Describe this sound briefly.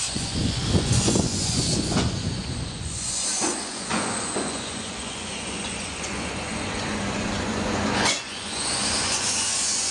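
Construction-site power tool running, a high whine that rises and falls in pitch over a steady noisy din.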